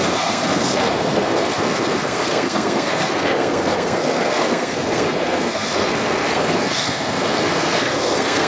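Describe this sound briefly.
Boeing 777-200's jet engines idling steadily while the airliner holds on the runway before take-off: a constant whine and rush of noise.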